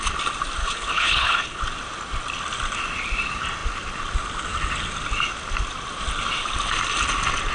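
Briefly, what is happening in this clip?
Small waves lapping and gurgling against a rocky lake shoreline, with wind rumbling on the microphone and a few small splashes.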